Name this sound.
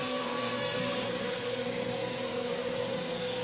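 quadcopter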